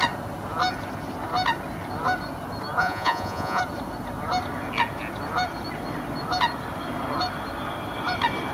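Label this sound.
waterfowl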